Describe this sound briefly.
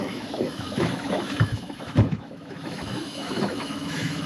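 Outboard motor running steadily under a string of knocks and thumps on an aluminium boat as a trolling rod is pulled from its holder on a strike.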